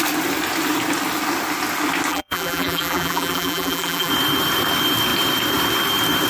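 Cabbage soup simmering and bubbling in an enamel pot, with a spoon stirring in freshly added shredded cabbage and light clinks against the pot. The sound cuts out for an instant about two seconds in, and a faint steady high tone runs after that.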